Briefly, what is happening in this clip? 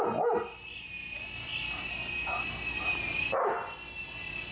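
German Shepherd barking at a hovering RC toy helicopter: about eleven single barks at irregular gaps.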